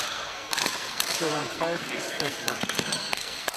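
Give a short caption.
Pickleball play: solid paddles striking a hard plastic pickleball and the ball bouncing on a wooden gym floor, a scatter of sharp knocks coming at irregular intervals from several courts at once, over steady background chatter of many voices.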